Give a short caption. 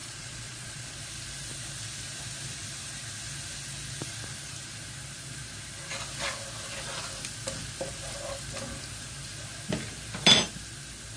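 Minced garlic sizzling in olive oil in a nonstick frying pan.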